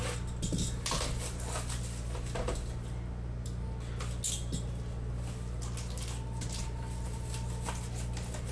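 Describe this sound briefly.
A small cardboard Upper Deck Ultimate Collection hockey card pack being opened and the stiff cards inside handled: scattered clicks, taps and rustles of cardboard and card stock.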